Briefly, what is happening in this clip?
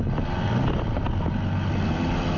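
Demolition derby vans' engines revving hard, the pitch rising and falling over and over.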